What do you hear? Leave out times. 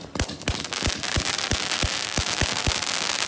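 Fireworks going off: a fast run of sharp bangs over dense crackling.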